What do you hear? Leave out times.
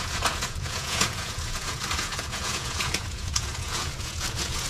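Crinkling and rustling of plastic packaging being handled, with many small crackles and ticks.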